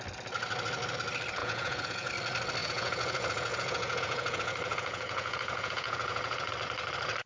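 Scroll saw running and cutting a 15-degree bevel around the outer ring of a segmented wooden bowl blank: a steady fast blade chatter with a hum under it, breaking off for a moment near the end.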